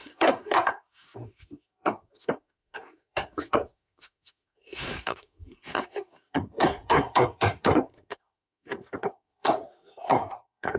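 Hammer tapping on a tool held under the lower door hinge pin of a Chevy S10, knocking the old pin up out of the hinge. The metal strikes come irregularly, with a quicker run of taps about six and a half seconds in.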